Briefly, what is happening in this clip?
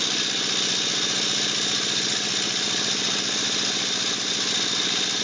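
Single-cylinder 8 hp gas engine converted to run on steam, running and driving an induction motor, with its exhaust steam blowing off in a loud, steady hiss. A steady high whine sits over the hiss.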